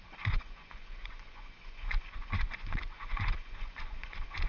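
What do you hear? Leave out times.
Mountain bike descending a dirt forest trail, recorded from the rider's helmet: tyre and ride noise with the bike rattling and knocking irregularly over roots and bumps.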